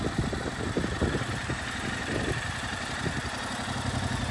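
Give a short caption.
Yamaha MT-07's 689 cc parallel-twin engine idling steadily.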